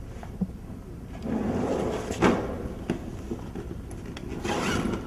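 Handling noises: two spells of rubbing and scraping, the first about a second in and the second near the end, with a sharp knock about two seconds in and a few small clicks.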